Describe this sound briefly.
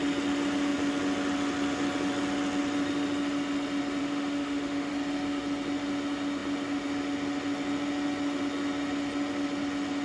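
Electric stand mixer running at high speed, its whisk whipping eggs and sugar with a steady motor hum.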